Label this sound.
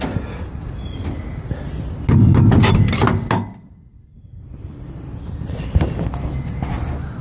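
door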